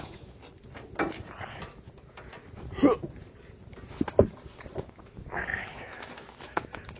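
Scattered clicks, knocks and rustles of a furnace pigtail cable and metal junction box being handled, the sharpest click just before four and a half seconds in. A short voice-like sound comes about three seconds in.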